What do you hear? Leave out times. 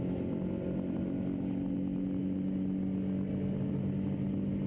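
Suzuki DF300 V6 four-stroke outboard running under way, heard from inside the boat's hardtop cabin.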